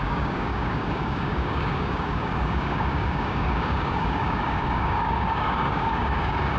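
Approaching Class 720 electric multiple unit: a faint whine that grows louder through the second half, over a steady low noise.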